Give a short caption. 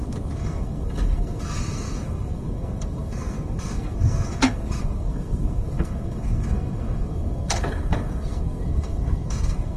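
Scattered clicks and light knocks of hands working on parts in a 1981 Jeep CJ7's engine bay.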